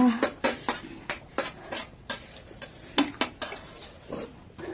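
Forks clinking and scraping against plates while noodles are eaten: irregular short clicks, several a second.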